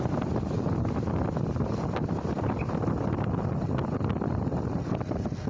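Wind buffeting the microphone on a moving motorcycle: a loud, steady rumbling rush with no distinct engine note.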